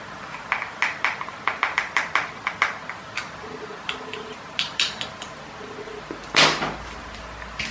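A metal teaspoon clicking and tapping against small plastic bottle caps and a tub while bicarbonate of soda is spooned out: a quick run of light taps, then a few more. About two-thirds of the way through comes one much louder knock as something is set down on the table.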